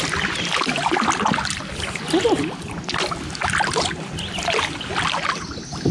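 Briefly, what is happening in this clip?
Kayak paddling in calm swamp water: paddle blades dipping and pulling, with drips, small splashes and irregular sharp clicks and knocks.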